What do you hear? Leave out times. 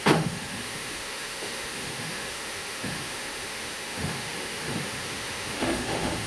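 Sand unloading from Faccs hopper wagons.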